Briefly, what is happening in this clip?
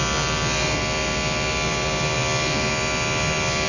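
Electric dog clippers running with a steady buzz while clipping the coat short, with a few brief louder moments as the blade works over the body.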